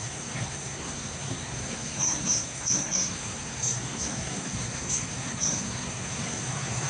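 A bird chirping: a run of about eight short, high chirps starting about two seconds in and ending near six seconds, over a faint steady outdoor hiss.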